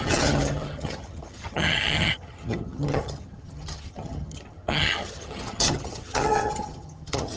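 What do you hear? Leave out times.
Irregular clunks, knocks and scraping as scrap metal and a loaded sled are hauled and handled over snow and ice.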